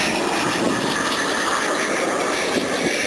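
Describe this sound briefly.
Small gas-turbine engine of a radio-controlled F-4 Phantom model jet at full power through its takeoff roll and climb-out.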